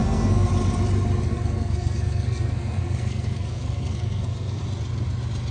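Trailing Union Pacific GE diesel-electric locomotives passing close by, their engines running with a steady low drone that slowly fades as they pull away, giving way to the rumble of the double-stack container cars on the rails.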